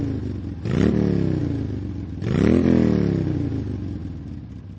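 Motorcycle engine revved twice, each rev climbing quickly in pitch and then sliding back down, following the tail end of an earlier rev; the sound fades away near the end.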